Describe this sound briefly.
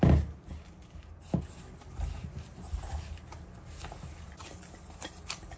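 Sweet potato and tapioca starch being mixed and kneaded into dough in a stainless steel bowl.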